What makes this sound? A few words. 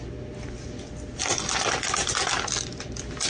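plastic packaging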